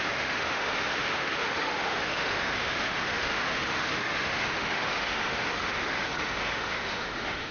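Large audience of students and guests applauding, a dense steady clapping that begins abruptly and tapers off near the end.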